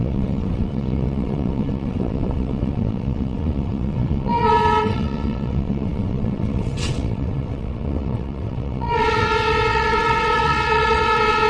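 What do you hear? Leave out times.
Train running with a steady low rumble while its locomotive's horn sounds.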